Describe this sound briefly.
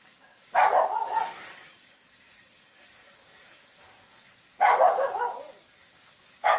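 A dog barking in short, sharp barks, singly and in quick runs of two or three, at irregular gaps.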